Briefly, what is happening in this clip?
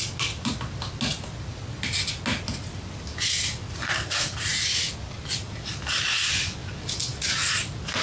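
Hands rubbing and pressing paper cut-outs against a cardboard sheet: faint, short, irregular scratchy rustles.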